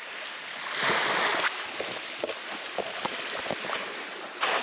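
A rushing hiss of wind on the microphone, swelling about a second in and again near the end, with many short sharp clicks and knocks scattered through it.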